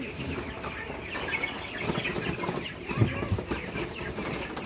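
A flock of young broiler chicks peeping without a break, many high chirps at once. About two to three seconds in, knocks and scuffling as a plastic crate of chicks is tipped out onto the slatted floor and the chicks flap and scramble.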